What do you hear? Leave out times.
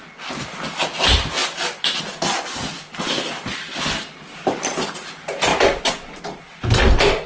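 A front door and other things in the entryway knocking and clattering again and again.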